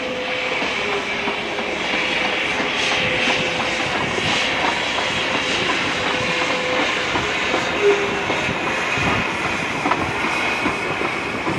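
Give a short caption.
Narrow-gauge steam train running.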